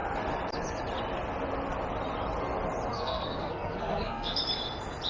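Small bird calling, several short high chirps in the second half, over a steady outdoor background hiss.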